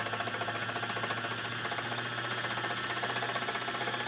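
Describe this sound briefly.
Baby Lock Embellisher needle-felting machine running at a steady fast speed, its felting needles punching rapidly up and down through trim and felt with no thread.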